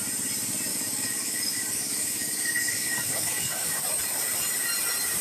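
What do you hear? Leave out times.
Bandsaw mill running and sawing sengon timber into boards: a steady high hiss with a constant whine from the blade.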